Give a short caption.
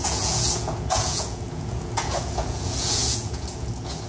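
Broom bristles swishing across a hard floor in repeated strokes, with sharp clicks from stiletto heels stepping on the floor now and then.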